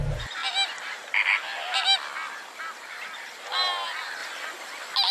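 Flamingos honking: about five short calls spread irregularly over several seconds, some in quick pairs.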